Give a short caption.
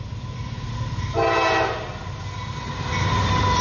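Diesel freight locomotive's air horn sounding long and short blasts as the train approaches a grade crossing. The last run is long, long, short, long, the crossing signal, and the final blast shifts in pitch as the locomotive nears.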